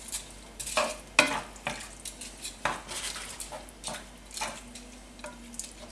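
Wooden spatula stirring red lentils and vegetable broth in a deep pan: irregular soft scrapes and light knocks against the pan, a few a second.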